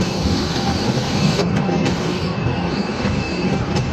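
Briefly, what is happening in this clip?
Ship-to-shore quay crane's machinery running steadily, heard from the operator's cab as the spreader is lowered on its hoist ropes: a constant low hum with a few steady tones above it and occasional faint clicks.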